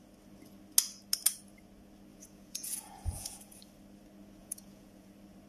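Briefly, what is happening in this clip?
Metal tweezers and fingertips clicking and tapping on an open smartphone's circuit board and frame: scattered sharp little clicks, some in quick runs, over a faint steady hum.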